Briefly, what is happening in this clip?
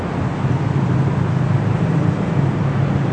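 Road traffic on a busy multi-lane city street.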